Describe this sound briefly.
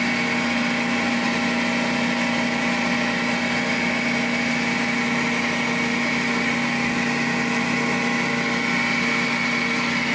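Hydraulic pump and motor of a 130-ton Accurpress CNC hydraulic press brake running at idle: a steady hum with no ram strokes.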